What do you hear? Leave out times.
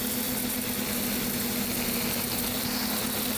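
DJI F450 quadcopter's electric motors and propellers whirring steadily in flight, heard from a camera on the frame.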